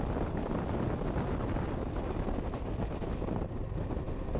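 Steady wind rush over the microphone of a motorcycle riding at highway speed, with the bike's running and road noise beneath it.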